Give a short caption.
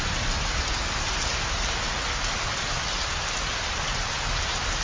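Steady heavy rain with low rolling thunder.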